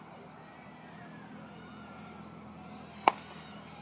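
A baseball bat hitting a front-tossed ball once, a single sharp hit about three seconds in, over a faint steady background hum.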